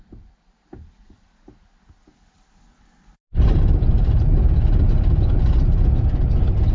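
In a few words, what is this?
car road noise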